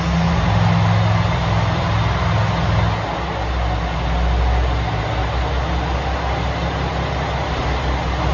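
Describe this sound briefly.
KiHa 120 diesel railcar's engine idling with an even low throb.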